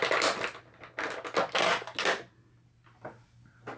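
Action figure packaging being handled and pulled apart: a run of loud, irregular crinkling and scraping of plastic and cardboard for about two seconds, then a couple of faint clicks.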